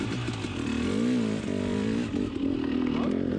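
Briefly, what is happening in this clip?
Off-road dirt bike engine running with constant throttle changes.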